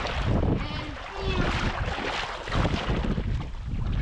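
Wind buffeting the camera microphone, an uneven low rumble, over the wash of shallow estuary water.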